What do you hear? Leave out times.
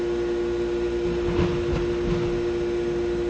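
A steady low drone from the film's suspense soundtrack, holding one pitch throughout.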